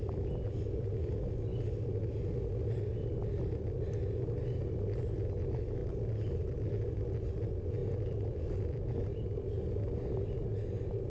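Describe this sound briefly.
Steady low rumble of road bike riding noise: tyre and road vibration and wind buffeting picked up by a handlebar-mounted camera. It stays even throughout.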